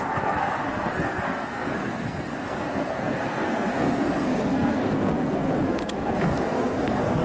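BAE Hawk jet trainer's single Adour turbofan engine at high power during a fast display pass: a loud, rough rumbling jet noise that grows louder about halfway through.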